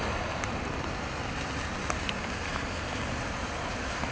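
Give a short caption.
Rainy city street: a steady hiss of traffic and falling rain, with a few sharp ticks.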